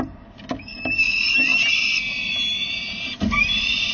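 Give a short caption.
Peregrine falcon alarm calls.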